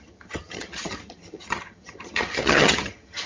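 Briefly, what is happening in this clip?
A French Bulldog puppy moving about a small room: scattered light clicks, scuffs and rustles.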